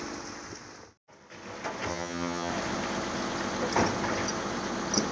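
A Caterpillar hydraulic excavator's diesel engine running steadily under load, with a few sharp knocks and scrapes as the bucket digs into rocky sand. The sound cuts out briefly about half a second in, then the engine comes back.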